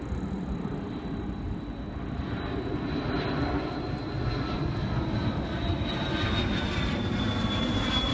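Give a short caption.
Jet airliner flying low overhead, its engine noise building steadily louder.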